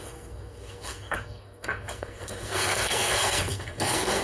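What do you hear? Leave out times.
Knocks, clicks and scraping of a chainsaw body being turned over and worked on with a screwdriver on a workbench.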